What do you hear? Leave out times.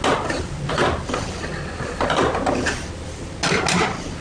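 A 1/8 inch NPT tap being turned by hand to cut threads in a drilled hole in plywood, with a steel tap wrench: a run of short, irregular scraping clicks as it cuts.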